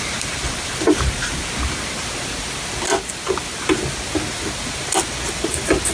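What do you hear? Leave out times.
Soldering iron drawing copper solder wick across circuit-board pads, with many small scratchy clicks and crackles as the braid drags and the flux heats.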